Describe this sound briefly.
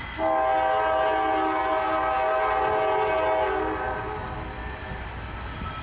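Horn of a Norfolk Southern GE Dash 9-44CW diesel locomotive sounding a series of long blasts with two short ones, over the low rumble of the approaching train. The last four blasts, long-long-short-long, match the standard grade-crossing signal.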